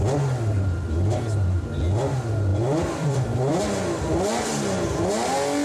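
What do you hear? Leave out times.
A BMW M3 rally car's engine heard from inside the cabin.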